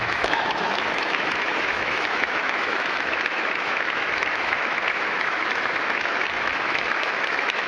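A choir's held final chord stops just after the start, and the audience breaks into steady applause.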